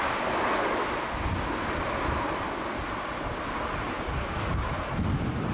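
Japan Airlines Boeing 767 jet engines running loud and steady as the airliner rolls along the runway after landing, with wind buffeting the microphone.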